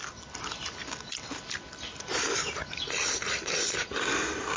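Close-miked eating of mugwort knife-cut noodles: soft chewing and small mouth clicks, then from about two seconds in, noodles slurped in several long pulls.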